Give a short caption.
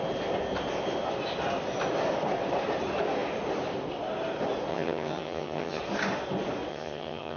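Kawasaki C151 metro train running between stations, a steady rumble of wheels on rail with scattered clicks. A thin steady high whine comes from its Mitsubishi Electric GTO chopper traction equipment.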